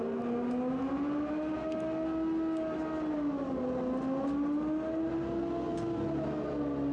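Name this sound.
motorcycle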